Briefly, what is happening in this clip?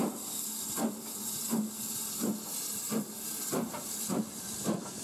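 BR 9F 2-10-0 steam locomotive, a two-cylinder engine.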